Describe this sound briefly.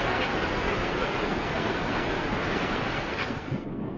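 Surf breaking and water churning, a steady full rush of noise.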